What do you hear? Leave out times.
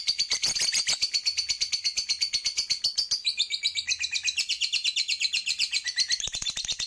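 Lovebird giving a long ngekek.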